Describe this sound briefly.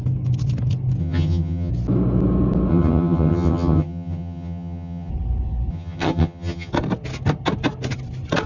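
Drinks being set by hand onto a glass fridge shelf. First come soft taps of juice boxes over a steady low hum.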